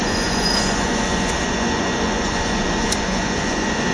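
Southern Class 377 electric multiple unit running at the platform: a steady mechanical hum with a thin, constant high whine.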